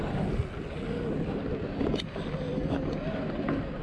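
Mountain bike rolling along a dirt trail, with wind rushing over the camera microphone. Two sharp knocks from the bike going over bumps, one about halfway through and one near the end.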